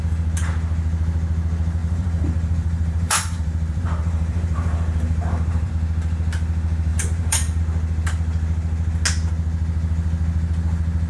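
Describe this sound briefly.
Clicks and clacks of a Crosman Model 70 CO2 air rifle's bolt and action being worked by hand.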